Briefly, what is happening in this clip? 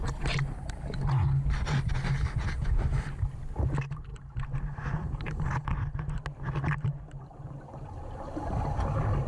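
Scuba diver breathing underwater through a regulator, heard through the camera housing.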